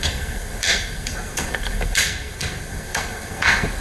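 About seven sharp clicks from working the computer's controls, spaced unevenly, the loudest just before the end.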